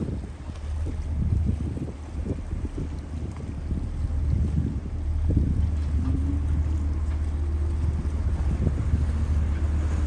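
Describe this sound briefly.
Steady low drone of a lake passenger ship's engine as the ship comes alongside a landing pier.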